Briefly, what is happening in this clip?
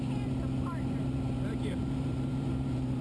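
Propeller engine of a small high-wing plane droning steadily inside the cabin during the climb.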